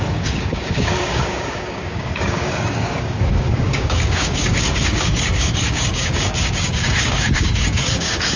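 Hand-sanding a truck clutch disc with abrasive paper: quick back-and-forth scrubbing strokes, which become fast and regular, about five a second, about three and a half seconds in.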